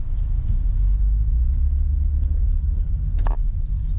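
Steady low rumble of a car's engine and tyres heard from inside the cabin while driving, with a single sharp knock about three and a half seconds in.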